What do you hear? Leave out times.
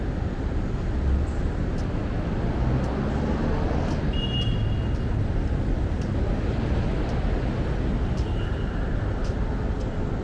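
Steady city street traffic noise.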